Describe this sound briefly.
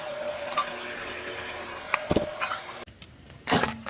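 A car tyre rolling slowly over small hard objects on asphalt: a low running noise broken by about half a dozen loud, sharp cracks and snaps as brittle things such as a plastic abacus and a seashell break under the wheel.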